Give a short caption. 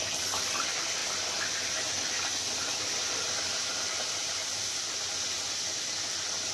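Eggplant slices sizzling steadily as they fry in hot oil in a kadai.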